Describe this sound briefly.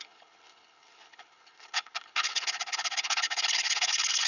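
A few light knocks as a pencil and square are handled on a wooden workbench.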